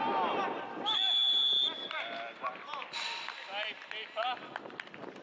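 Referee's whistle blown once, a shrill steady tone lasting under a second about half a second in, stopping play. A fainter whistle follows around two and a half seconds in, among players' shouts and a few sharp knocks.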